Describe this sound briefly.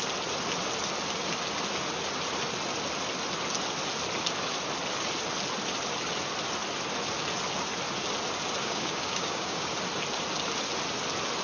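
Steady rain falling, an even hiss with now and then a single drop tick.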